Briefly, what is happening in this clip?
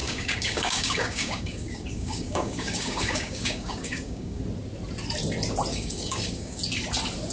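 Hooked fish splashing at the pond surface as it is played toward a landing net.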